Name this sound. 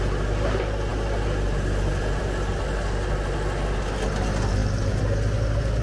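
jeep engine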